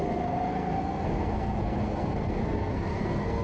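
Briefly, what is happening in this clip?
Go-kart engine running hard, heard from on board.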